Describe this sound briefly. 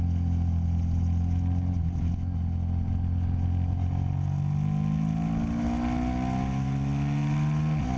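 Sport-bike engine heard from on board at track speed, its pitch climbing, stepping at a gear change, falling away and climbing again as the rider works the throttle, over a steady rush of wind.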